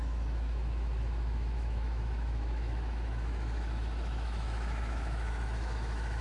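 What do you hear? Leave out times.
Parked ice cream truck's engine idling.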